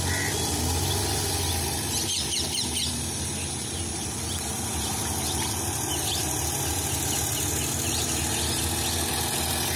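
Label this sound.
car engine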